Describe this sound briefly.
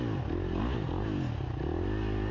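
Dirt bike engine heard onboard, revving up and down continuously as the rider works the throttle through a race lap, with scattered clatter from the bike over rough ground.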